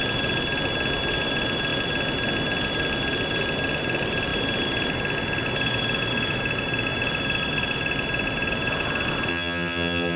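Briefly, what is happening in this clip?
Level-crossing warning bell ringing steadily over the continuous rumble of a passing freight train's wagons on the rails.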